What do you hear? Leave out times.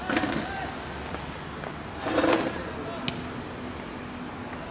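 Football players' shouts and calls across the pitch.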